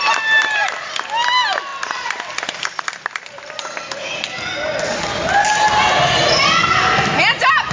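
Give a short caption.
Basketball bouncing on a hardwood gym floor in a large echoing hall, with many spectators' and players' voices shouting at once.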